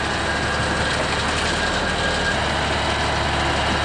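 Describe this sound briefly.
The Atlas 1300 excavator's air-cooled three-cylinder Deutz diesel running steadily as the machine drives its wheels up onto a crushed car body.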